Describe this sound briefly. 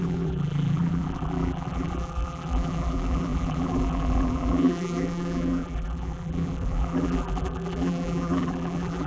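Dirt bike engine revving in repeated short bursts as it climbs a rocky, steep trail, its pitch rising and falling with the throttle.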